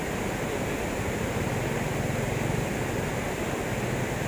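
Muddy river floodwater rushing across a road, a steady rushing noise.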